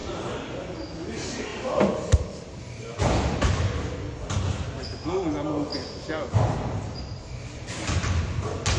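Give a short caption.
Indistinct voices echoing in a large gym hall.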